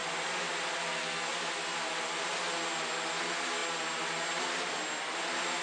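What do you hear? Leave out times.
Quadrotor's four electric motors and propellers running in flight: a steady whirring with several pitches that waver slightly up and down as the altitude and attitude control keeps changing the rotor speeds.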